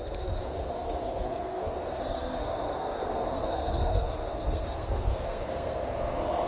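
Insects chirping in the grass: a steady high-pitched buzz with short trills repeating every second or two. Underneath runs a low rumble and hiss from the taxiing Boeing 737-800's jet engines, growing a little louder near the end.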